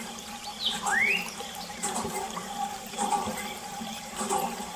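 Water trickling and splashing from a thin hose into the small plastic tank of a toy water tanker, fed by a miniature hand pump, with a few light clicks. A short rising chirp sounds about a second in.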